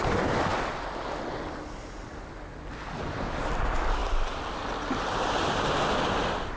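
Surf washing onto a sandy beach, a wave hissing in near the start and a longer, louder wash from about two and a half seconds in, with a low rumble of wind on the microphone underneath.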